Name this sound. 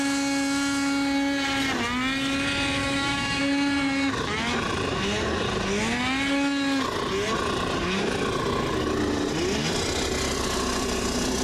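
snowmobile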